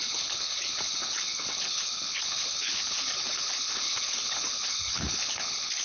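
Steady high-pitched insect chorus of crickets or cicadas, with scattered clicks and one low thump about four and a half seconds in.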